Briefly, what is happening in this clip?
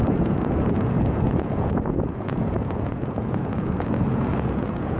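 Wind buffeting the microphone over the steady drone of a moving tuk-tuk's engine, with a few sharp knocks and rattles.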